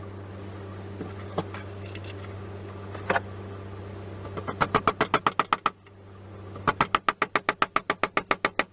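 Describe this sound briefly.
Claw hammer tapping small nails through a brass hinge into the binder's wooden edge.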